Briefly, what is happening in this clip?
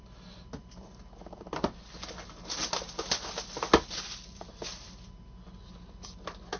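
Baseball trading cards and their cardboard packaging being handled on a tabletop: cards slid, shuffled and stacked.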